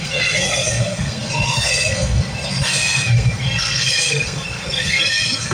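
Double-stack intermodal freight train passing, heard from inside a parked car: a steady low rumble of the cars rolling over the rails, with a high hissing, squealing wash that swells and fades about once a second.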